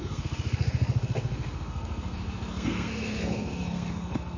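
A motorcycle engine idling with a steady low pulse of about ten beats a second, swelling briefly about a second in. Between about two and four seconds in, lighter rustling of packaging is heard as hands dig through parcels in a delivery backpack.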